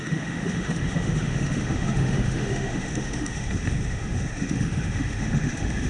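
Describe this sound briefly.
Underwater ambience picked up through a GoPro's waterproof housing: a low, uneven rumble of water moving against the housing, with a faint steady hum and scattered faint clicks.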